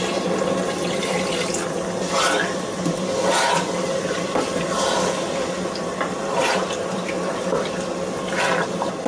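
Water poured from a cup into a pot of lamb curry, then a wooden spoon stirring the wet meat and sauce, with swishes and a few sharp taps against the non-stick inner pot.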